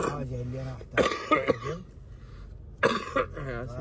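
Coughing, in two bouts about a second in and again near the end, between stretches of a person's voice.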